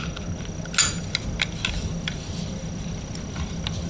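Sig Sauer P320 pistol being handled: a sharp metallic click at the start and another about a second in, then a few faint clicks and taps of its parts.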